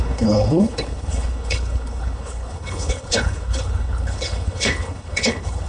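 Metal fork clinking against a metal air fryer basket while turning chicken wings: several sharp separate clicks, with a brief rising sound about half a second in that is the loudest moment, over a steady low hum.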